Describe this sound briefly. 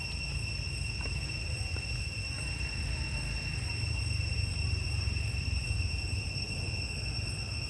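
Steady insect chorus, a thin unbroken high whine, over a constant low rumble.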